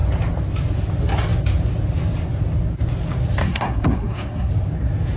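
Light handling clicks over a steady low hum, with one sharp knock about three and a half seconds in as a handheld multimeter is set down on a wooden desk.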